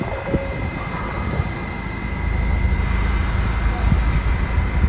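R68 subway train standing at the platform after its doors close, then starting to pull out: a low rumble builds from about halfway through, over a steady high whine.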